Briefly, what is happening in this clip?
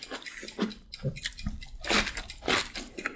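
Close-miked eating of whole napa cabbage kimchi: wet crunching bites and chewing of the cabbage leaves, a dense run of irregular clicks and crackles.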